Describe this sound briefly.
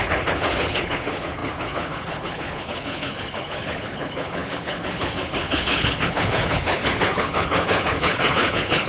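North British-built Hudson steam locomotive R711 working hard as it approaches.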